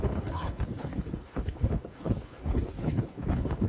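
Typhoon-force wind blowing through a storm-damaged building interior, hammering the phone's microphone in heavy, uneven gusts, with irregular knocks and clattering from loose debris.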